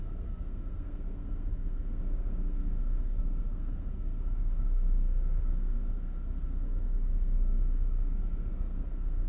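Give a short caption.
City bus engine idling while stopped, heard from inside the cabin: a steady low rumble with a faint constant whine.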